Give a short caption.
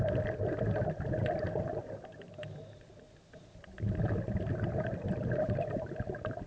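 Scuba diver's exhaled breath bubbling out of the regulator, heard underwater.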